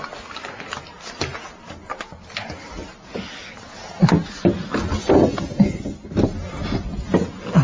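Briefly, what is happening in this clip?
Clicks and clatter of plastic hose fittings being handled.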